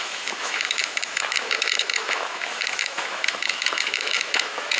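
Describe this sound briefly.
Footsteps crunching on dry leaves and loose flat stones: an irregular stream of crackles and scrapes.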